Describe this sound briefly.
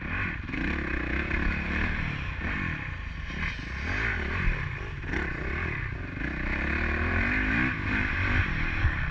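Honda CRF motocross bike's single-cylinder four-stroke engine at race pace, heard from a camera on the rider, its pitch rising and falling again and again as it accelerates hard and shifts through the gears.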